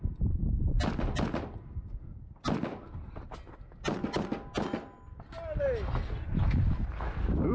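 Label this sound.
pistol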